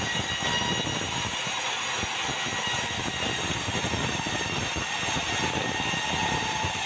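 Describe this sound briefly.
Sawmill band saw cutting lengthwise through a red meranti log as the carriage feeds it past the blade: a steady mechanical din with faint high tones running through it.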